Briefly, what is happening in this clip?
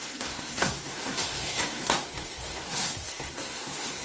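Foil gift-wrapping paper being torn and crumpled by two people at once: a steady crinkling rustle with a few louder rips.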